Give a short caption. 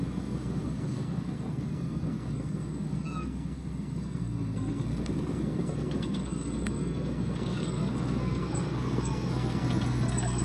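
Diesel engine of a construction machine running steadily under load.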